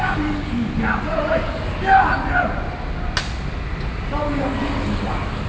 Opposite side of the road, Opposition leaders, Speech shows that the Government is chaos, Binaural recordings, Sony PCM D50 + Soundman OKM II
15 October 2013, ~12:00